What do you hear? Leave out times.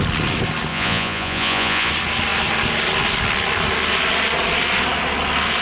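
A twin-turboprop airliner's engines droning as it flies overhead, with wind buffeting the microphone.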